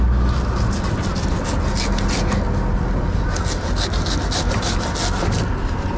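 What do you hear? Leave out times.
Fillet knife scraping and slicing through black drum fillets against a fish-cleaning table in a quick run of short, rasping strokes.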